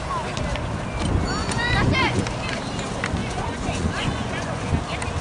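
Distant shouts and calls from youth soccer players and sideline spectators, scattered and indistinct, over a steady low rumble on the microphone.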